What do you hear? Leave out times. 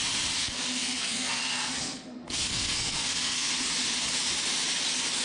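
Plasma cutter at a 20-amp setting cutting 16-gauge sheet steel: a loud, steady hiss of the air-plasma arc.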